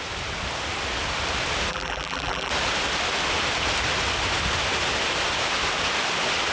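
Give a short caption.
A shallow creek running over rocks.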